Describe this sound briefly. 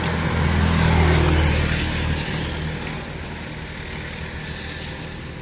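Motor vehicles passing by on the road one after another, each swelling and fading.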